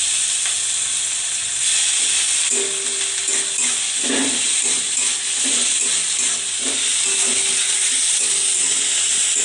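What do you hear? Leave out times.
Onions, green chillies and ginger-garlic paste sizzling in oil in a metal kadai on a gas stove, with a metal spatula stirring and scraping against the pan in frequent short clicks.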